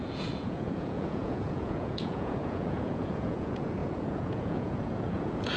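Steady background hiss of room noise, with a single short, sharp click a little after two seconds in.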